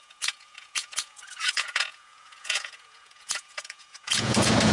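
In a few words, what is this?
clicks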